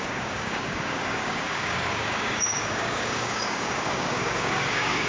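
Steady street traffic noise of passing vehicles, with a continuous low engine hum.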